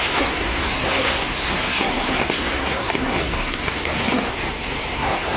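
Footsteps wading through shallow floodwater, each step sloshing and splashing, over a steady hiss of moving water.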